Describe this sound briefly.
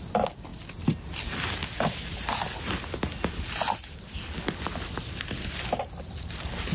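Hands digging and rummaging through loose soil in a plastic barrel: a continuous gritty scraping and crumbling, with a few brief sharper knocks.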